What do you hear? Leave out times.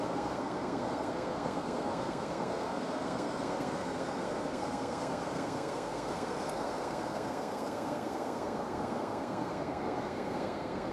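Class 47 diesel locomotive 47501 passing close by on its own, running light, its Sulzer twelve-cylinder engine running steadily and loudly.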